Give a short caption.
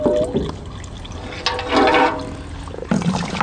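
Diesel fuel trickling and pouring out of a just-removed fuel filter/water separator into a bucket.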